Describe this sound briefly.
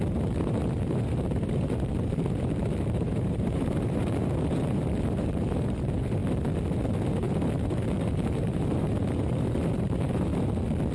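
Motorcycle cruising steadily on a paved road, heard from a camera mounted on the bike. The sound is a constant low rumble of wind on the microphone, mixed with engine and road noise.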